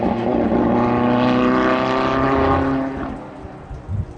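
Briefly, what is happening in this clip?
Cooper Climax T45 Formula 1 car's 2.0-litre Climax FPF inline-four engine running hard.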